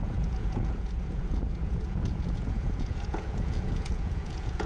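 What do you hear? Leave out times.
Steady wind rush over a road bike's onboard camera microphone, mixed with tyre noise on asphalt at race speed.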